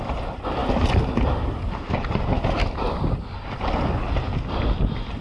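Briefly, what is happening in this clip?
Mountain bike descending a rough dirt and rock trail at speed: tyres rolling and skidding over dirt and stones, the bike rattling with irregular clicks and knocks, and wind buffeting the microphone.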